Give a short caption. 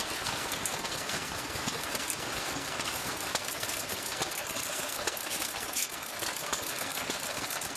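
Vintage stationary engines running together, making a steady, rapid clatter of knocks that keeps going without a break.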